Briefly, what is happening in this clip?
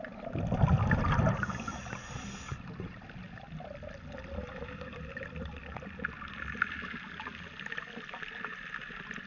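Scuba regulator breathing heard underwater.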